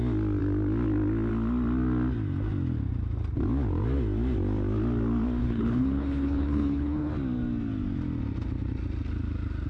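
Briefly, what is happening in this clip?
450 motocross bike's four-stroke single-cylinder engine running under load on a dirt track, its revs rising and falling over and over as the rider accelerates and backs off through the turns.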